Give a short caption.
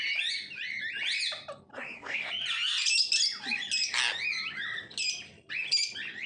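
Indian ringneck parakeets chattering in rapid, high chirps and squawks.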